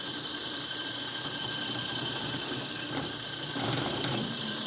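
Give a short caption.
Metal lathe turning a workpiece under a heavy cut.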